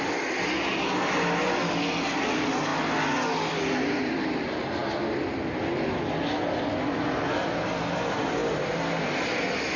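Dirt late model race cars' V8 engines running hard around a dirt oval, a loud, continuous engine noise whose pitch wavers up and down as the cars lap.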